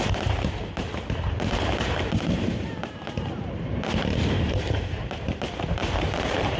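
Fireworks going off overhead: a rapid string of sharp bangs and crackles, several a second.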